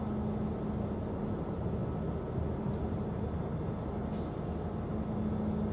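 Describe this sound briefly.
Truck's diesel engine and tyre noise heard from inside the cab while driving, a steady low drone.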